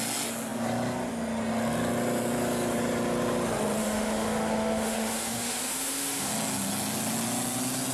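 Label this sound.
truck engine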